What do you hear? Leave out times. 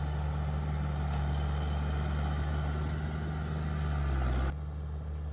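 Heavy diesel engine of earthmoving machinery running steadily at a low, even pitch.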